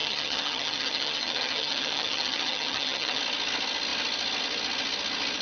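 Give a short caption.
Benchtop mini mill (a PM-25MV clone) end-milling a cast iron block under liquid coolant: a steady, high cutting noise over the spindle motor.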